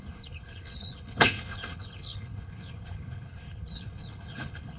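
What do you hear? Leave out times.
Baby chicks peeping.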